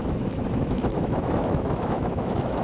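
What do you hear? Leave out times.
Steady wind buffeting a handlebar-mounted camera's microphone, over the rumble of a road bike's tyres at race speed.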